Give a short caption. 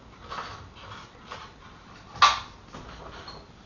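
Steel engine crossmember from a Toyota MR2 clanking and scraping as it is worked loose and moved by hand.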